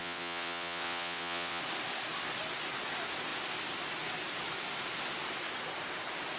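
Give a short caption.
Waterfall pouring and splashing onto rock close by.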